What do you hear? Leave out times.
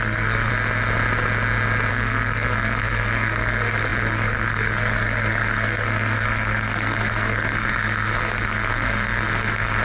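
Quicksilver Sport 2S ultralight's pusher engine and propeller running steadily in flight, heard from on board.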